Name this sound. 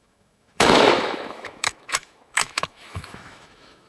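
rifle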